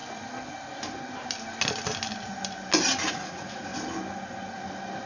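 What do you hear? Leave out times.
Slotted metal spoon clinking and scraping against an aluminium kadai and a plate as besan-coated potato pakoras are lifted out of hot ghee, with the ghee sizzling steadily underneath. The clinks come at irregular intervals, several times over.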